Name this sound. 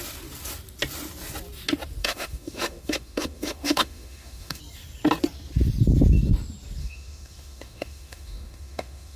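spoon on tray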